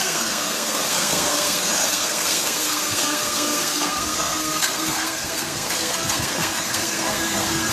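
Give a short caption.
Corded electric drill running steadily with an abrasive sanding drum, grinding the surface of a fiberglass cowl. The motor's whine wavers a little in pitch a few times as the drum's load changes.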